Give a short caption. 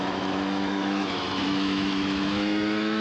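Beta 300RR's single-cylinder two-stroke engine pulling the bike along under throttle.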